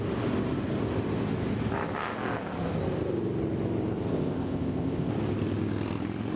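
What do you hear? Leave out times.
A steady stream of motorcycles, mostly large touring and cruiser bikes, riding past with a continuous engine rumble.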